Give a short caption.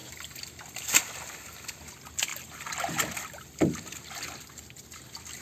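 Water dripping and sloshing as a wet mesh bag of live shrimp is hauled up and emptied into a fibreglass boat's hull.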